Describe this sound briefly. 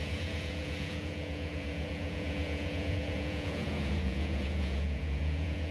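A large engine of heavy machinery running steadily and loudly.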